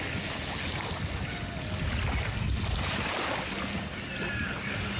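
Wind buffeting the phone's microphone over the wash of small waves lapping at the shore, with a louder rush about three seconds in.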